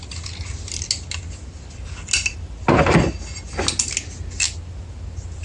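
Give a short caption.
Thin steel piston rings, Total Seal gapless rings, clicking and scraping against the piston as they are worked onto the ring grooves by hand.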